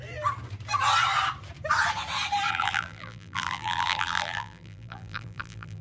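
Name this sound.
dog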